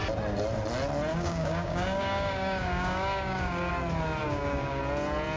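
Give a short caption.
Rally car engines revving hard, the pitch climbing and dropping, with tyre squeal as the cars are driven at the limit; the sound changes abruptly a few times between shots.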